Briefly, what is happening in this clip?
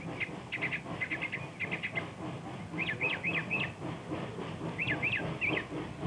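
Small birds chirping in quick repeated trills over the steady low working sound of a narrow-gauge Baldwin ten-wheeler steam locomotive climbing a steep grade.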